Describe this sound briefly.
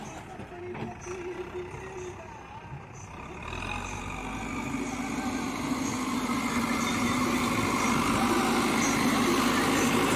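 Caterpillar 424B backhoe loader's diesel engine running steadily while the front loader bucket pushes and levels dirt.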